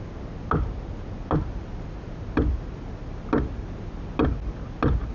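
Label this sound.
hand tool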